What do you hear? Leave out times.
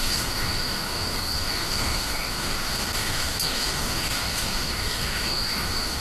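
A knife cutting a fresh hazel stick at its base.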